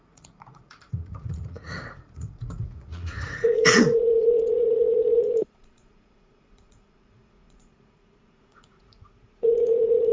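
Ringback tone of an outgoing Skype call to a phone number: a single steady tone about two seconds long that repeats every six seconds, sounding just at the start, again about three and a half seconds in and again near the end. Faint clicks and keyboard taps fall in the gaps.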